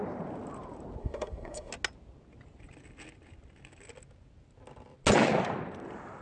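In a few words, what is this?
rifle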